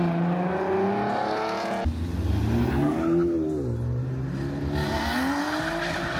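Car engines revving, the pitch rising and falling several times, with tires squealing from about four and a half seconds in.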